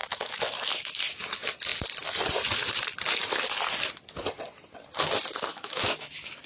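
Thin plastic wrapping crinkling and tearing as it is handled. There is a dense stretch of about four seconds, a short lull, then a second burst about four and a half seconds in.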